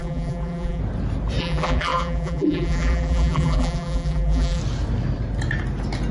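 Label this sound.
glass jar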